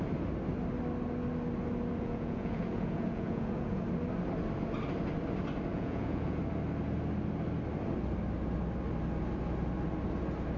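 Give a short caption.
Interior of a Volvo B7TL double-decker bus under way: the diesel engine and ZF automatic gearbox running under road rumble.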